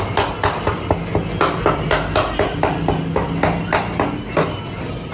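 A quick run of sharp, evenly spaced knocks, about four a second, that stops about four and a half seconds in.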